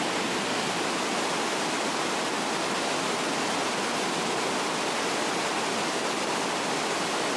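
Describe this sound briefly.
Shallow river rapids running over rocks: a steady, even rush of water with no separate splashes or calls standing out.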